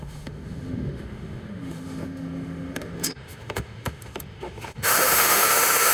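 A few faint clicks of tools being handled, then a power tool spinning a socket in one loud, steady whirring burst of about a second and a half near the end, running out a vacuum-pump mounting bolt.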